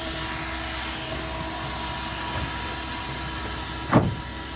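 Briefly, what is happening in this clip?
Leaf blower running steadily, a constant whine over the rush of blown air.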